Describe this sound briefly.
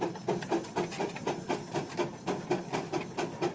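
Steam traction engine pulling hard up a steep incline ramp, its exhaust chuffing in a fast, even beat over a hiss of steam.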